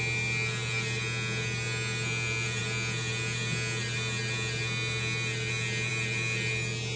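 Electric hair clippers running steadily with a constant hum while cutting hair.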